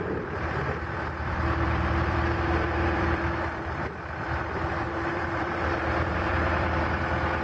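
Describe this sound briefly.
John Deere 310G backhoe loader's four-cylinder diesel engine running while the front loader arm and bucket are worked by the hydraulics.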